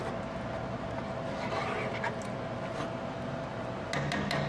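Metal spoon stirring a thick rice-and-meat mixture in an aluminium pot, a soft scraping, then a rapid run of about eight sharp clicks near the end.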